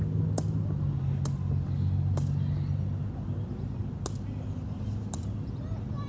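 Sharp knocks of a woven cane ball (sepak takraw-style) being kicked back and forth: five kicks at uneven gaps of about a second. Under them runs a low steady hum that eases about three seconds in.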